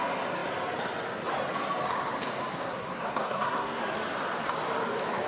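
Pickleball paddles hitting a plastic pickleball during a doubles rally: a quick series of sharp pocks, roughly two a second, over a steady background hum of the hall.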